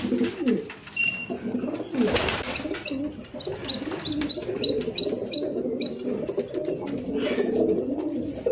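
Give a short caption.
Pigeons cooing in a loft, with runs of short high peeps from newly hatched chicks and a steady high-pitched whine in the background.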